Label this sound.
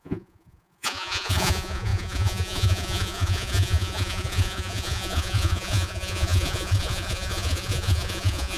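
car engine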